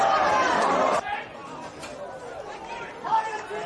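Several voices talking over one another, loud for about the first second, then cutting off abruptly to quieter talk.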